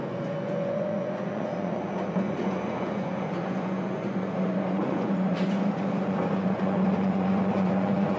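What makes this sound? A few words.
electric train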